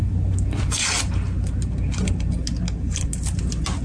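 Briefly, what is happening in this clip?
Hoodies and packaging being handled: faint rustling and small ticks.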